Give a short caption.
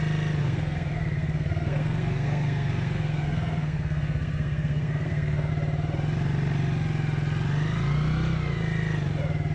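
Small motorcycle engine running steadily as the bike is ridden.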